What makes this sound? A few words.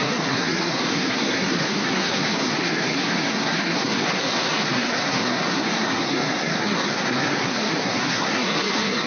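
ocean surf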